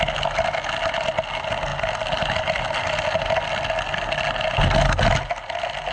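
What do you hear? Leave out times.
Fire hose spraying water under pump pressure.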